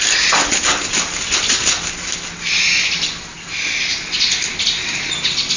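A pen of ornamental ducks, Bahama pintails and Carolina wood ducks, flapping their wings and shuffling about, with sharp flaps and patters throughout and short calls now and then.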